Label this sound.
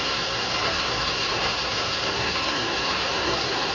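crossing bell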